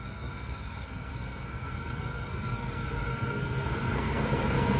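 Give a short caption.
NR class diesel-electric freight locomotives hauling a steel train approach and pass through a station.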